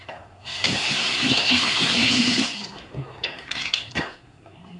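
Bathroom sink tap running for about two seconds, starting suddenly about a second in, followed by a few short clicks.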